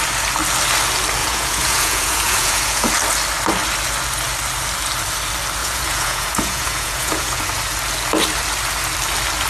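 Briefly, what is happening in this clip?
Diced pork and onions sizzling steadily in hot oil in a pan, browning while being stirred with a plastic slotted spatula. About a dozen sharp clicks and knocks, scattered and irregular, come from the spatula against the pan.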